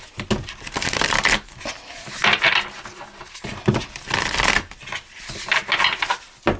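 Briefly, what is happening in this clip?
A deck of oracle cards being shuffled by hand: a string of irregular papery swishes and riffles.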